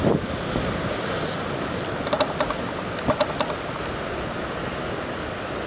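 Wind buffeting the microphone over choppy harbour water lapping, a steady rough rush. A few short, faint sounds pass about two to three seconds in.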